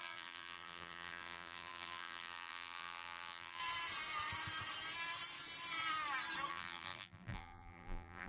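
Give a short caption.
Circular saw cutting across a countertop in one continuous pass.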